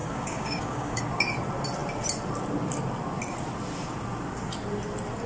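Light, scattered clinks of cutlery against a plate, the sharpest about one and a half seconds in, over a steady low room hum.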